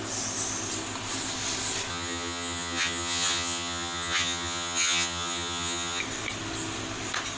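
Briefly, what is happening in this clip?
Sharp, short knocks and clinks, about eight scattered through.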